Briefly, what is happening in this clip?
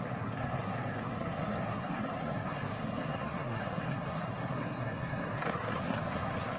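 Diesel farm tractor engine idling steadily.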